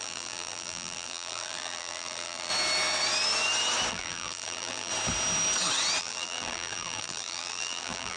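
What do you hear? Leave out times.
Hoover Performer bagged cylinder vacuum cleaner running on its minimum setting, with an air-driven turbo brush on a carpet mat. The brush's turbine whine rises and falls again and again as the brush is pushed back and forth.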